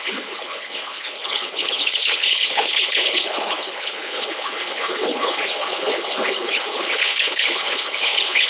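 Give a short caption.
Birds singing.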